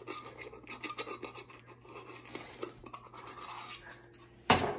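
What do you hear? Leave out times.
Small clicks and scratchy scrapes of spice containers being handled and their caps twisted open, over a faint steady hum.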